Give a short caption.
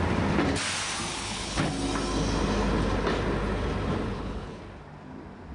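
A 1958 Waggon und Maschinenbau four-wheel diesel railbus running past close by.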